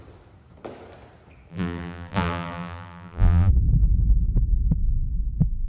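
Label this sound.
basketball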